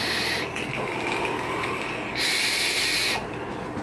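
Airy hiss of vapour breaths drawn through a sub-ohm e-cigarette: one ends about half a second in, and a second lasts about a second near the middle.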